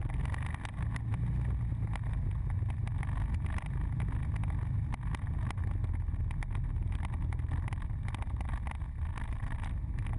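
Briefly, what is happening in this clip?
ATV engine running under throttle as the quad rides a rough dirt trail, a steady low rumble with jolts and rattles from the ground.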